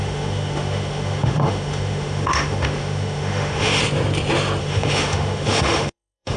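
Hands squeezing and kneading crumbly dough in a glass bowl, making scattered soft squishing and rustling sounds over a low steady hum.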